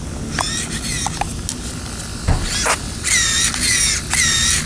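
Exceed RC car's brushless motor giving short, high-pitched whines that glide up and down in pitch, one about half a second in and then about two a second in the second half, with a few sharp clicks between. The motor is stuttering because the speed controller has overheated running on a LiPo battery.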